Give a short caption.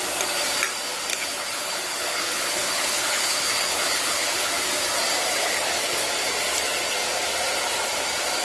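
Electric fan heater running with a steady blowing whir.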